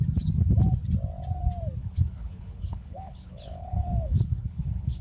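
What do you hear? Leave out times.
A dove cooing over and over.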